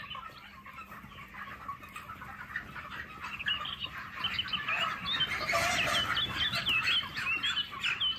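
A flock of broiler chickens clucking and peeping. The calls grow louder and busier about halfway through, ending in a quick run of short, high, rising cries.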